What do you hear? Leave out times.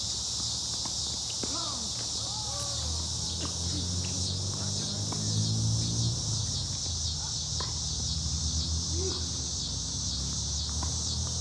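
Steady, unbroken high buzzing of an evening insect chorus, with a low rumble underneath and a few faint knocks.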